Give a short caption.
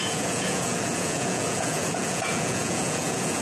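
Steady hiss of a lit gas stove burner heating a pot of oil.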